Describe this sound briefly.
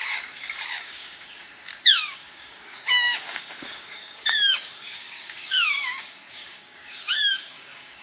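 Rose-ringed parakeet giving repeated short, shrill down-slurred calls, some of them loud, in bouts with pauses between, over a steady high insect drone.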